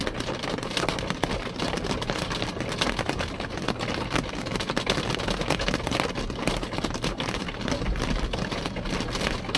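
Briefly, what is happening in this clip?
Rain falling on window glass: a dense, steady patter of many small drop ticks, with a low rumble underneath that swells now and then.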